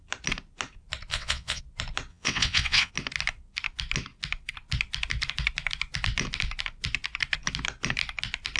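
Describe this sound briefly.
Typing on a Dymium 65 aluminium 65% mechanical keyboard with lubed Epomaker Wisteria linear switches and Aifei double-shot ABS keycaps. A few scattered clicks come first.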